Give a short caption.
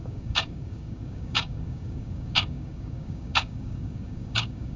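A clock ticking steadily and evenly over a low, steady hum.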